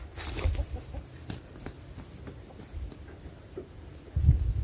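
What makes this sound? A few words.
goat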